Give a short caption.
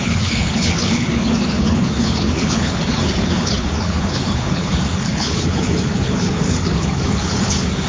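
Outdoor ambience.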